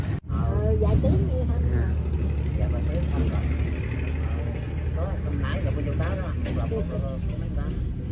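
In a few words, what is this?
engine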